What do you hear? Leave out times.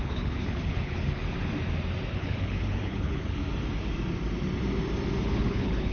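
Heavy, slow-moving highway traffic of diesel trucks and cars: engines running steadily, rising and falling in pitch a few times as vehicles pull away.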